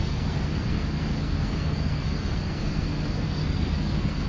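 An engine running steadily with an even low hum, over a constant background hiss.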